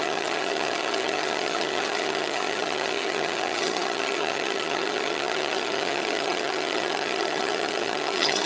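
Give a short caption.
Bench pillar drill running steadily, its 3 mm bit drilling down through the cast-iron tailstock of a mini lathe.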